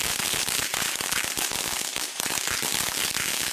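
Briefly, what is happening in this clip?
A long string of firecrackers on a lawn going off in a rapid, unbroken rattle of small bangs.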